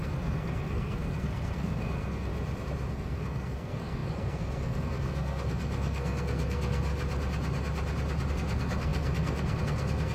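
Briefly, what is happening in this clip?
Semi truck's engine and road noise heard inside the cab while driving at highway speed: a steady low drone.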